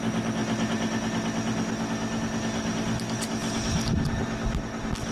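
Air-conditioner hum picked up by a phone's built-in microphone a metre away: a steady drone with a faint high whine. Near the end come a few sharp knocks and clicks as a TRRS headset plug is pushed into the phone's jack.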